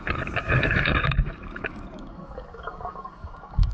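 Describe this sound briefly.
Bubbles from a diver's scuba regulator on exhalation, in loud bursts.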